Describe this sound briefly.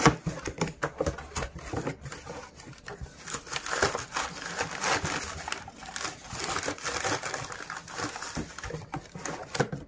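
Plastic wrapping and a cardboard box rustling and crinkling as a packaged teapot set is unpacked, with scattered knocks.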